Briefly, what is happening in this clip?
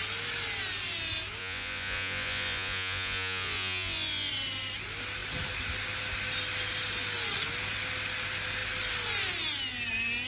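High-speed dental handpiece whining as its bur cuts through the mesial contact of a lower first molar during crown preparation, over a steady airy hiss. The whine dips in pitch several times and climbs back.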